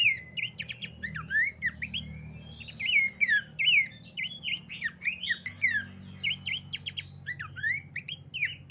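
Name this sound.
babbler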